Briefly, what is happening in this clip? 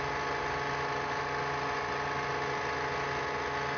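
General-purpose metal lathe converted to CNC, its spindle motor driven by an inverter, running steadily with a hum of several steady tones while the tool turns a rounded end on a metal bar.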